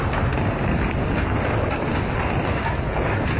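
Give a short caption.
Steady rush of water spray and boat noise on a pole-and-line skipjack tuna boat, with scattered sharp knocks and slaps as fish are swung aboard on the poles.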